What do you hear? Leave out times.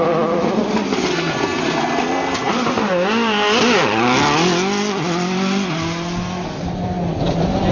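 Rally car engine revving hard, its pitch rising and falling again and again through gear changes and corners.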